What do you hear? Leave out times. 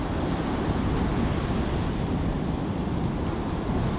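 Surf breaking steadily on a sand beach, with wind buffeting the microphone.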